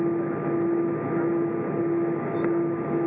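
Airbus A320 cabin noise while taxiing, heard inside the cabin over the wing: a steady rush from the jet engines and air systems with a droning hum that keeps dropping out briefly.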